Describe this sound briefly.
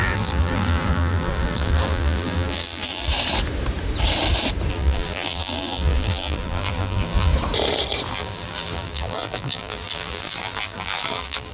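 A person eating instant cup noodles with chopsticks: a series of loud noodle slurps, about seven.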